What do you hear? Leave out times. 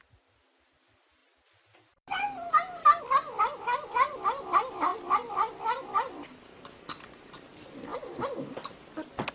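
A cat yowling.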